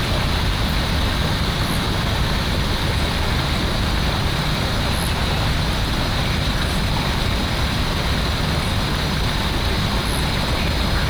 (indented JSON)
{
  "title": "TaoMi, Nantou County - the stream",
  "date": "2015-06-09 18:59:00",
  "description": "Next to the stream, The sound of water streams, Cicadas cry, Frogs chirping",
  "latitude": "23.94",
  "longitude": "120.93",
  "altitude": "468",
  "timezone": "Asia/Taipei"
}